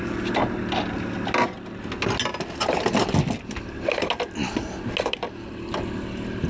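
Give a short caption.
Irregular knocks, thuds and clatters on an aluminium boat deck as a freshly netted salmon and the landing net are handled, over the steady hum of an idling outboard motor.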